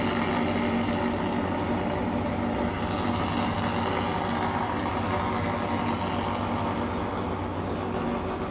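Steady low mechanical hum of machinery running, with an even drone that does not change.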